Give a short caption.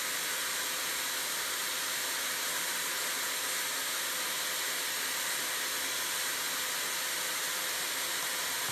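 A vacuum cleaner running steadily while it sucks dust off an old vacuum cleaner.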